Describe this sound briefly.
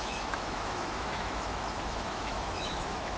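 Outdoor background ambience.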